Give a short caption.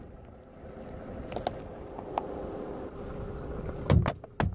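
Car tyre rolling slowly over gravel and crushing plastic objects, among them a plastic hair-gel jar and plastic building blocks, giving sharp cracks and crunches over the car's engine running. The cracks come in scattered groups, with short breaks between them.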